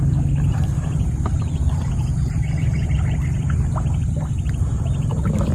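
Floodwater splashing and dripping softly as a gill net is lifted and handled in the water, a few small splashes scattered through. Faint insect chirps repeat in the background over a steady low rumble.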